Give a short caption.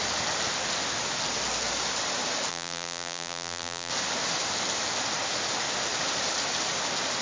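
Heavy rain pouring steadily onto a lawn and garden trees, an even hiss that keeps up without letup.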